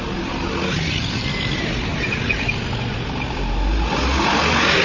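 Road traffic crossing: cars and motorbikes driving past, then a light truck passing close with a deep engine rumble from about three and a half seconds in.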